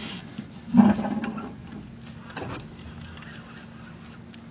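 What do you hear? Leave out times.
Catfish rod being pulled from a boat-mounted rod holder as a fish is hooked.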